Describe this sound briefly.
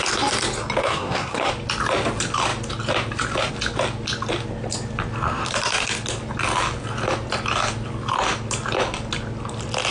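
Biting and chewing of a large gelatinous sea cucumber: a steady run of wet, crunchy bites and mouth sounds.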